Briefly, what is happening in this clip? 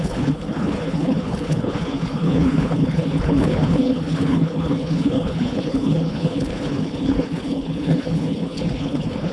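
Road noise from a bicycle moving at speed: a steady hum from the tyres on asphalt, mixed with a constant rushing noise.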